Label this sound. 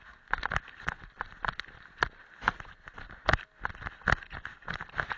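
footsteps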